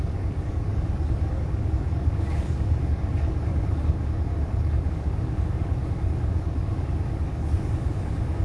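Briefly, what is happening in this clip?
Engine and road noise inside a slowly moving truck's cab, a steady low rumble.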